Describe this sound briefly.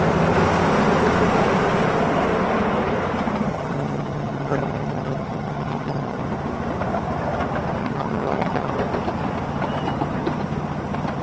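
Running noise of a 7¼-inch gauge miniature train on its track.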